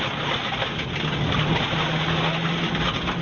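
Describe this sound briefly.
Subaru Impreza N4 rally car's turbocharged flat-four engine heard from inside the cabin under full stage pace, its pitch repeatedly rising and dropping as it is driven hard through the gears.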